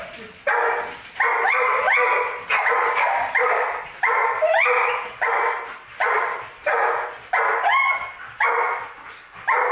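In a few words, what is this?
dog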